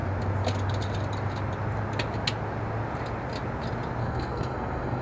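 Light clicks and taps of 1/64-scale die-cast toy cars being set into a plastic track's starting gate, a handful scattered through, over a steady low hum.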